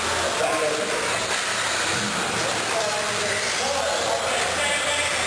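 Electric 1/10-scale off-road buggies racing, their 17.5-turn brushless motors whining and rising and falling in pitch as they accelerate and brake, over a steady hall noise.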